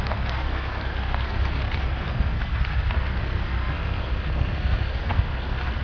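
Car driving on a rough gravel road: tyres crunching and popping small stones, with many scattered ticks over a steady low rumble of road and wind noise.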